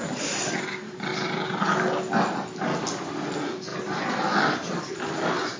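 A bulldog and a Yorkshire terrier growling in play during a tug-of-war, in a steady string of short, rough growls with brief pauses between them.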